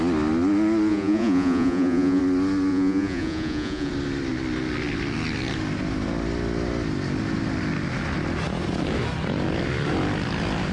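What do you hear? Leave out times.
KTM 250 SX-F single-cylinder four-stroke motocross engine, heard onboard, revving hard and dropping back over and over as the throttle is worked round the track.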